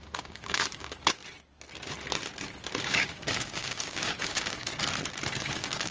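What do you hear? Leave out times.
Thin clear plastic bag crinkling as it is handled and pulled open around black plastic model-kit parts trees.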